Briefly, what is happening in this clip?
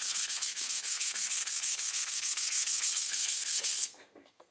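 Hand sanding with 180-grit sandpaper on primed fiberglass: fast, even back-and-forth strokes that scuff the primer so the next coat of primer will grip.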